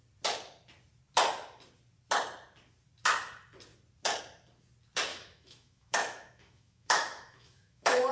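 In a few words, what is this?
exercise taps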